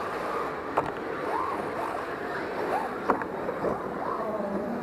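Electric RC drift cars' motors whining, rising and falling in pitch with the throttle, over a steady hiss, with two sharp knocks, one about a second in and one a little past three seconds.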